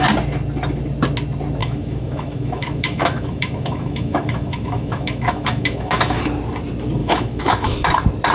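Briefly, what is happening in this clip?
Scattered light metallic clicks and taps of an 8 mm Allen key working the belt tensioner bolt out by hand.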